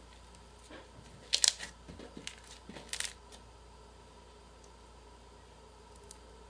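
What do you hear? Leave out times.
Slime being squished and pressed by hand, with bursts of crackling and popping from the foam-bead slime. Quieter stretches fall between the bursts.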